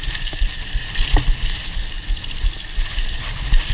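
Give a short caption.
Scott Scale 960 hardtail mountain bike ridden along a dirt trail, heard from a chest-mounted action camera: wind on the microphone and tyres rumbling over the dirt, with frequent rattling knocks as the bike hits bumps.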